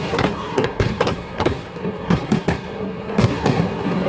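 Professional aerial fireworks display: shells and mines bursting in quick, irregular bangs, more than a dozen in a few seconds, over a continuous rumble.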